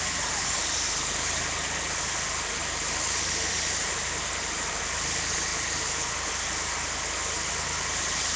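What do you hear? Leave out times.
Power washer running steadily.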